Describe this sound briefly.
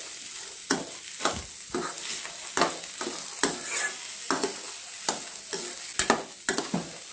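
Sessile joyweed (ponnanganni keerai) greens sizzling in a stainless steel pan while a steel spoon stirs them, scraping and clicking against the pan.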